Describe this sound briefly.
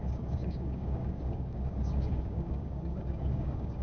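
Steady in-cab road and engine noise of a vehicle driving at motorway speed.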